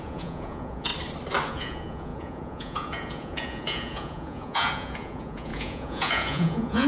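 Spoons clinking and scraping against bowls and plates as pani puri shells are filled, in scattered light clicks. A voice breaks in near the end.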